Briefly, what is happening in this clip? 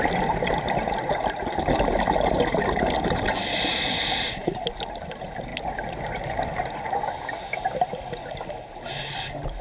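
Scuba diver breathing through a regulator underwater.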